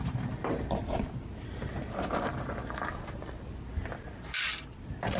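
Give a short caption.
A plastic scoop digging into a tub of dry ferret kibble, the hard pellets clinking and rattling as they are scooped and poured.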